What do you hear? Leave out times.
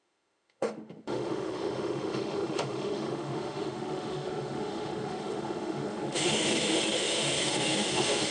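Power drill spinning a hole saw through a thin, oiled steel plate.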